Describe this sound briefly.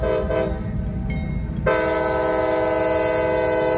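Diesel locomotive air horn at a grade crossing: a short blast.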